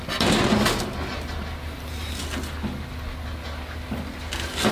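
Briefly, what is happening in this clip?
A stainless steel grill body being handled and tipped on a stainless steel table: a few separate metal knocks and scrapes, one with a short ring, over a steady low hum.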